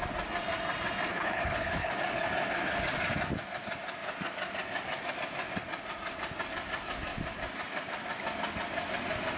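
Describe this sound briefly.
WDG 3A diesel locomotive's turbocharged ALCO 251 sixteen-cylinder engine working hard at full power as it accelerates a passenger train, a steady high whine over a pulsing engine beat.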